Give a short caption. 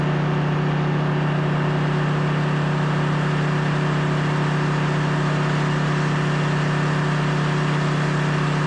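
Circular sawmill running steadily with a constant machine tone.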